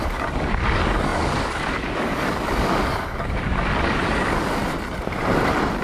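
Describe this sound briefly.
Wind buffeting the microphone of a camera on a skier moving fast downhill, mixed with the hiss and scrape of skis on groomed snow.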